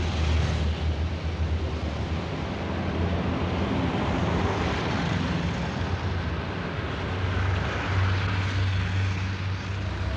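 Steady low rumble and hiss of street traffic, a vehicle drone that swells slightly near the end.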